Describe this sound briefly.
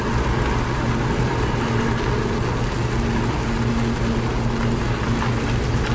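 A steady low engine hum that holds one faint pitch throughout.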